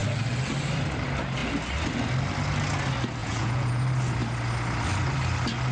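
Heavy loader's engine running steadily while it holds a wrecked car up in the air, its low hum wavering slightly in pitch.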